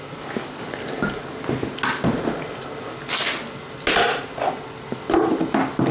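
Irregular knocks and clatter of kitchen things being handled and set down on a wooden board, loudest a little past the middle, with a few more sharp knocks near the end.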